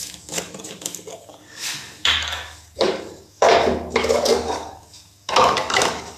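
About six short knocks and clatters of a plastic funnel and other small items being handled and set down on a tabletop, ending with the funnel lifted over the pressure washer's oil filler.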